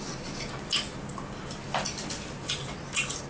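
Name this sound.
noodle slurping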